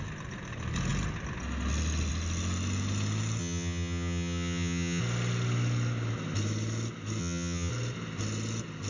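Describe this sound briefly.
Air-cooled diesel engine of a Massey Ferguson 1102 (Eicher 3105) working under load while pulling a manure spreader through deep mud, its pitch rising and falling as it is revved.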